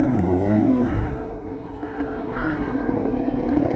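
Dirt bike engine revving, its pitch rising for about a second, then dropping off as the throttle closes, and running steady again near the end.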